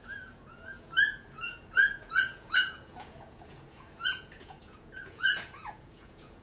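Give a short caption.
Puppies whining and yelping in their crate.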